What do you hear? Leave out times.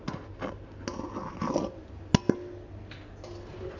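Kitchenware being handled: a run of knocks and clinks of dishes and utensils, some leaving a short ringing tone.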